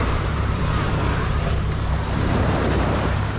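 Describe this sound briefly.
Small surf breaking and washing up on a sandy beach as a steady rushing wash, with wind buffeting the microphone as a constant low rumble underneath.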